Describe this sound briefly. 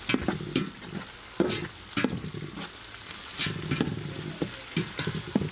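Sliced onions and whole spices frying in oil in a metal pot, sizzling steadily, while a slotted metal spoon stirs them and knocks and scrapes against the pot in irregular sharp clinks.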